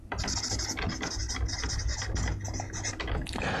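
Felt-tip marker scratching on flipchart paper in a quick run of short strokes as words are written by hand, faint, beginning a moment in.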